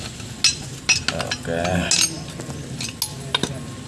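Metal parts of a car steering rack clinking and knocking as the steel rack bar and its housing are handled and fitted together, with a series of sharp clinks, the loudest a little past three seconds in.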